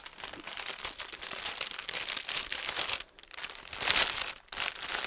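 Packaging crinkling and rustling as a cross-stitch kit's thread palette is pushed back into it, with a louder flurry a little past halfway and two brief let-ups.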